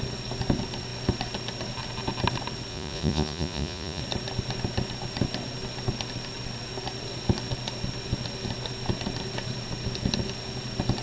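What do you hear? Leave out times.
Keys of a Texas Instruments TI-83 Plus graphing calculator pressed in quick succession, a faint run of irregular small clicks as numbers are entered into a list.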